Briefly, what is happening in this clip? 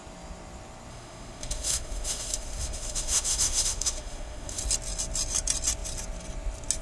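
A metal hand-tool blade scraping and cutting back and forth through the dried clay of an earthen oven dome. It comes in quick rasping strokes.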